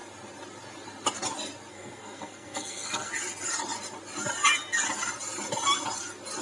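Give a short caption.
Steel ladle stirring and scraping through thickening chutney in a stainless steel kadai, with irregular clinks of metal against the pan.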